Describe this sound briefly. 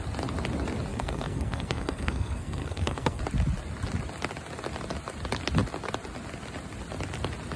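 Steady rain falling onto floodwater covering a street, countless drops splashing on the water surface.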